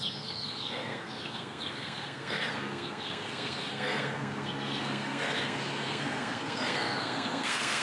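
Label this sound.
rain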